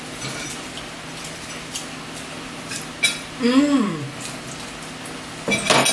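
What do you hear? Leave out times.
Forks and cutlery clinking and scraping on plates during a meal, over a steady low hum.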